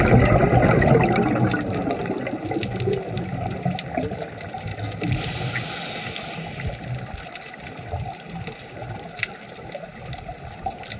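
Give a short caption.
Scuba diver breathing through a regulator underwater.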